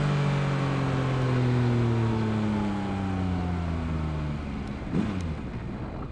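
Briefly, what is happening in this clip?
2021 Yamaha MT-09's 890 cc inline-three CP3 engine under way.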